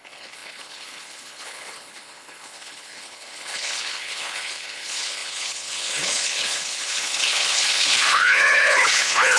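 Skis scraping and hissing over packed snow, growing louder as a skier comes close. Near the end a person calls out once with a rising-then-falling whoop.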